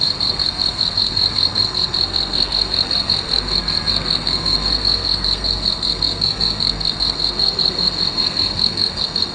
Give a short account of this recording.
In the park, Sound of insects, Zoom H2n MS+XY